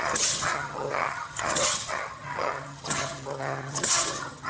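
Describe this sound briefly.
Six-week-old Dutch shepherd puppy growling and yipping in short bursts as it grips and tugs a burlap sack.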